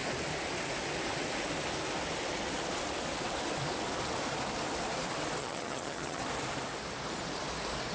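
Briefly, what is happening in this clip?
River Whiteadder flowing over shallow rapids.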